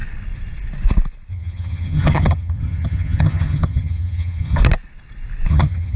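Mountain bike rolling fast over a packed-dirt jump track, with a steady low rumble of wind on the microphone and tyres on dirt. Several sharp clatters come as the bike hits bumps and landings, the loudest two near the middle.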